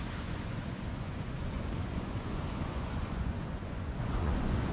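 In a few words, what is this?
surf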